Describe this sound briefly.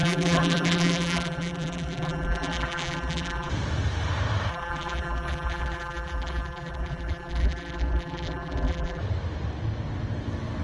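Twin-engine jet airliner landing.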